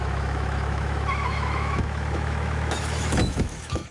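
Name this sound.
truck engine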